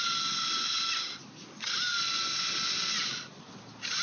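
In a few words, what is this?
electric motor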